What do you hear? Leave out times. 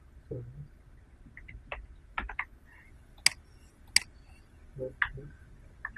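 Computer mouse and keyboard clicks.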